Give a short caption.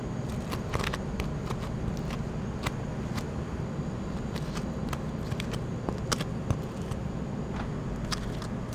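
Steady background hum with scattered light clicks and clinks: metal spoon and spatula tapping against plastic tubs and a steel tray as Nutella and whipped cream are spread on waffles.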